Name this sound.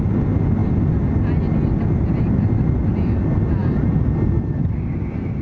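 airplane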